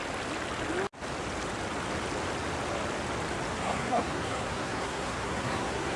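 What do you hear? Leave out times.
Steady rush of floodwater from an overflowing village tank pouring over a low bank and through fishing nets, with brief dropouts at edits.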